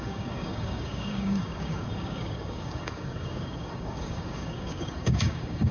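Honeybees buzzing over an open hive, with one bee passing close in a brief louder buzz about a second in. A sharp knock about four and a half seconds in, followed by a softer thump.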